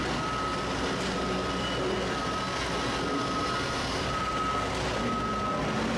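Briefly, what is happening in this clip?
Liebherr R9200 mining excavator's diesel engine running loud and steady, echoing in a large hall.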